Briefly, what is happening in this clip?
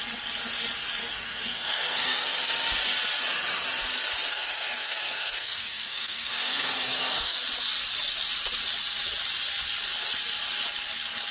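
Electric angle grinder running with a steady high whine as its abrasive disc grinds the surface of a cast-iron Singer sewing machine stand frame. The grinding hiss swells several times as the disc is pressed harder into the metal.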